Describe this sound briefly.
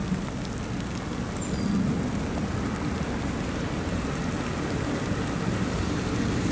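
Jenbacher-built diesel railcar approaching.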